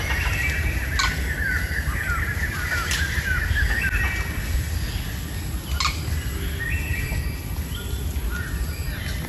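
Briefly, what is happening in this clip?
Forest ambience.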